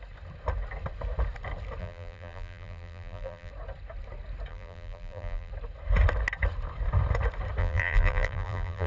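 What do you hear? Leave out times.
Water rushing and spraying past the hull of a Javelin sailing dinghy moving fast, with wind buffeting the microphone.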